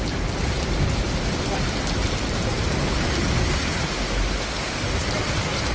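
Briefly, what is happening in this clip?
Steady rain falling during a thunderstorm, with deep rumbles of thunder swelling and fading several times.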